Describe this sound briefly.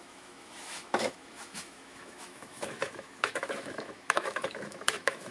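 Garden soil being scraped and worked over in irregular scraping and rubbing strokes.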